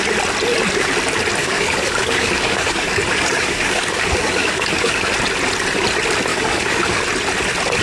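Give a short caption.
A small stream running steadily, with occasional faint clicks.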